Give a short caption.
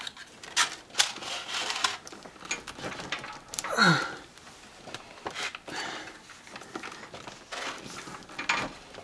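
Insulated electrical wires being handled and pulled through a bundle on a wooden wall: scattered rustles and small clicks of plastic-jacketed wire.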